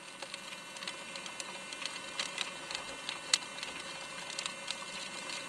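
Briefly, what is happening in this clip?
Steady mechanical hum made of several fixed high tones over a faint wash of noise, with scattered light clicks and ticks.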